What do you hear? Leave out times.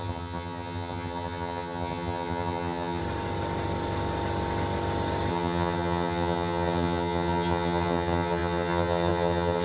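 Compressed air hissing steadily through the Bestarc BTC500DP plasma cutter's torch during an air test, with a steady hum under it, slowly growing louder.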